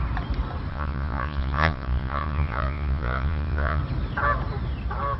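Geese honking repeatedly, about ten short calls at roughly half-second intervals, over a low steady rumble.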